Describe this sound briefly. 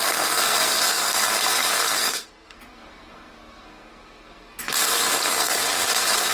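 DECAPOWER XTRAMIG 200SYN MIG welder in its timed spot mode, laying five welds one after another.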